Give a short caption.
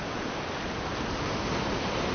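Surf washing and breaking around a wading angler: a steady rushing noise.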